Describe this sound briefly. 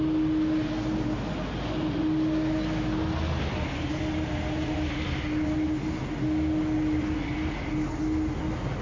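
Ferris FB2000 stand-on debris blower running at working speed: a steady engine tone under the rush of the blower's air.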